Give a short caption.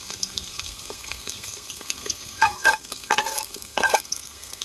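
Chopped onions sizzling in hot oil in a large metal karahi.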